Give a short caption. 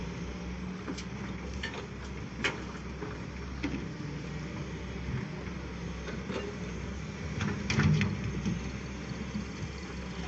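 Diesel engine of a Volvo excavator running steadily while it loads a UD dump truck. Scattered knocks and clatters come as dirt and rocks drop into the steel dump bed.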